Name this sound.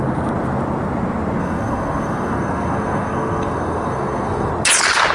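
gunshot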